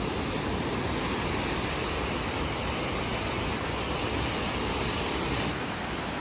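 Mountain river rushing over rocks: a steady, even roar of white water, dropping slightly in level about five and a half seconds in.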